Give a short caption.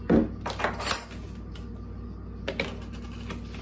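Kitchen clatter from a measuring spoon and spice containers handled on a counter.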